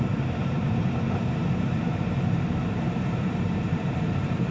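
Steady low hum with an even hiss, unchanging throughout and with no distinct event: a machine or fan running in the background.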